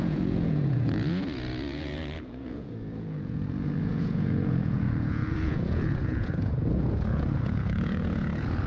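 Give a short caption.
Onboard sound of a small dirt bike engine revving up and down repeatedly as it is ridden hard around a dirt track, with wind noise on the microphone.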